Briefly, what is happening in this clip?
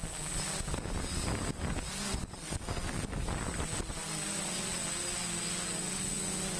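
Quadcopter's electric motors and propellers running, heard close from the onboard camera, with gusts of wind buffeting the microphone.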